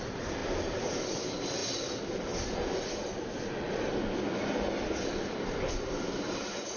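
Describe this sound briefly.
Intermodal freight train of wagons carrying lorry semitrailers rolling past close by: a loud, steady rumble of wheels on rail, with repeated clicks over rail joints.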